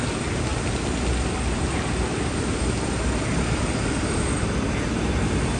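Steady city street ambience, mostly a low rumble of traffic.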